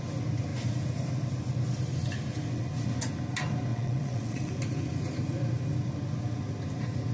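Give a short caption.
Small-tip brazing torch flame burning steadily with a low rush and hiss while it heats a copper return bend on a refrigeration evaporator coil for a silver-braze leak repair.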